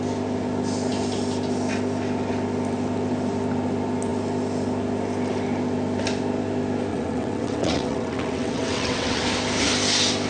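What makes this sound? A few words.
hum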